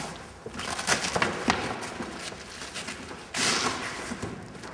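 Fabric of a flexwing microlight's nose cap rustling and rubbing against the wing's sailcloth as hands pull it over the wing nose, with scattered small clicks and one louder rasp about three and a half seconds in.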